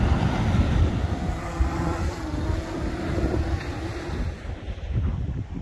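Fishing drone hovering low overhead, its propellers humming with a slightly wavering pitch as it is brought down to be caught by hand; the hum stops about two-thirds of the way through. Wind rumbles on the microphone throughout.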